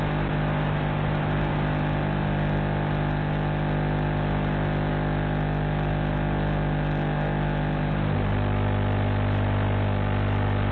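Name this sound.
electrical hum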